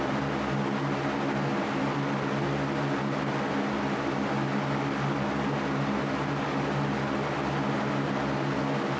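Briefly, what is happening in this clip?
Mastercraft floor fan running steadily: an even rush of air with a constant low hum beneath it.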